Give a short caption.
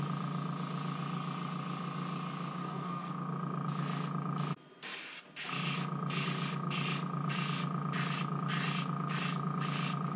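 Airbrush spraying paint in short, rapid bursts of hiss as the trigger is worked, over the steady hum of a small airbrush compressor.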